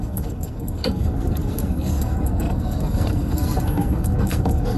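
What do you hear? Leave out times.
Steady low rumble inside a parked car, with faint scattered clicks and rustles of chewing and a paper napkin being handled.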